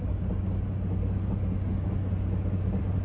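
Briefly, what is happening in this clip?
Vehicle on the move.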